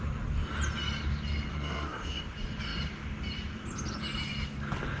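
Songbirds chirping and twittering: quick high falling chirps about a second in and again near four seconds, among repeated short high notes, over a low steady hum.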